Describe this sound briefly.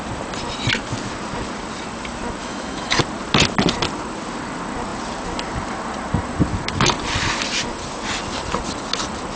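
Several short, sharp clicks and knocks from handling an antique Willcox & Gibbs sewing machine at close range, spaced irregularly, over a faint steady hiss.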